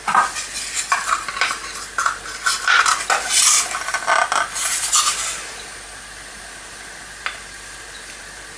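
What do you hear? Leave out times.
Plastic casing of an Optex FX55 PIR motion detector being handled and its lid fitted back on.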